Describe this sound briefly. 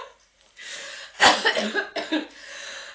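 Women laughing hard and coughing.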